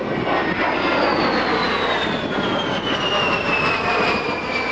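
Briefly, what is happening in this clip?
Lockheed S-3 Viking's twin turbofan engines whining as it flies past overhead.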